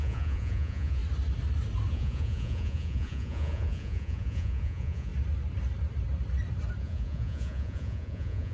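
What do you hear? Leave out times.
Freight wagons of a mixed goods train rolling past close by: a steady low rumble of steel wheels on the rails, with a few faint clicks.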